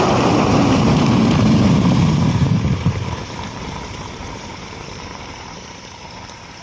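A hard-rock band's last chord, distorted electric guitar ringing out loud for a few seconds, then slowly dying away to almost nothing.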